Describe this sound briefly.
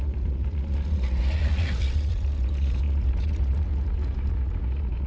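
Car's engine and road noise heard from inside the cabin while driving: a steady low rumble.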